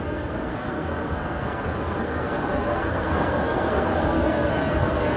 Sound effects > Vehicles
Tram's sound 1
Urban Tram Stop - Wet Evening - Sammonaukio Description: Tram arrival and departure sequences including door chimes and wheel squeal. Wet city acoustics with light rain and passing cars. Recorded at Sammonaukio (19:00-20:00) using iPhone 15 Pro onboard mics. No post-processing applied.
city, field-recording, tram